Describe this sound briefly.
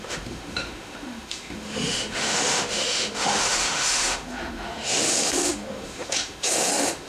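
A person slurping curry noodles off chopsticks.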